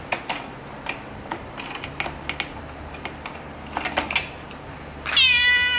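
Wire door of a plastic pet carrier clicking and rattling as hands work at its fastenings. Near the end a Bengal kitten inside meows loudly, one steady call about a second long, and starts another meow just at the close.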